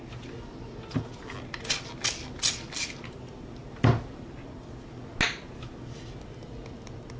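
Hands working a cloth towel over watercolour paper on a tabletop: a run of four short brushing sounds, then two sharp knocks on the table, the first with a low thud.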